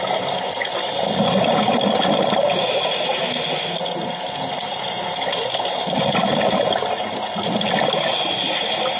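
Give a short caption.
Scuba diver's regulator breathing underwater.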